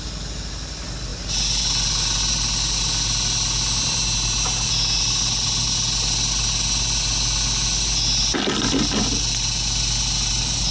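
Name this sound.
chopping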